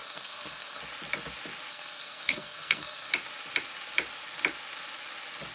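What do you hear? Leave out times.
Vegetables sizzling steadily in a frying pan, with a knife chopping a yellow courgette on a wooden cutting board.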